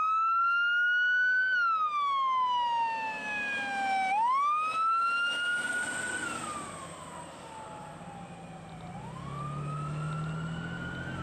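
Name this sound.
siren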